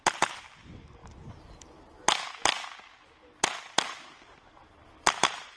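Sig Sauer 522 SWAT semi-automatic .22 LR carbine firing four quick pairs of shots (double taps), with a second or two between pairs. Each shot is a sharp crack with a short echoing tail.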